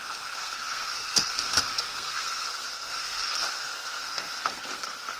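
Steady hiss of water rushing along a Farrier F-31 trimaran's hulls under sail, with two light clicks about one and a half seconds in.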